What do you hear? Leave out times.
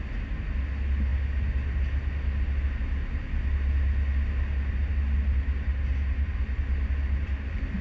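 Serenade of the Seas under way at sea, heard from an aft stern balcony.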